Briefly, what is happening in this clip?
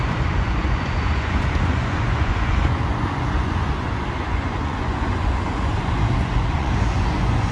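Steady road traffic noise from passing cars, an even hiss over a low rumble.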